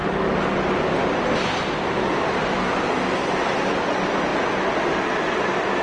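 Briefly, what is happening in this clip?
Budd-built R32 subway train running past the platform and out of the station, a steady loud noise of wheels and motors.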